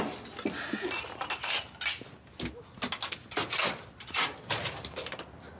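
Cutlery and dishes clinking at a dinner table: a loose run of short clinks and knocks, a few of them ringing briefly.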